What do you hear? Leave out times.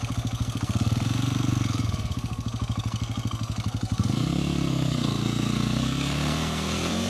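Dirt bike engine running steadily at low revs.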